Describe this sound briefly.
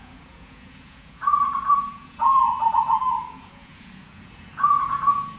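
Zebra dove (perkutut) cooing.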